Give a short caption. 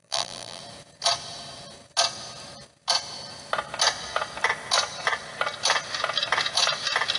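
Movie trailer soundtrack heard through a portable DVD player's small speaker.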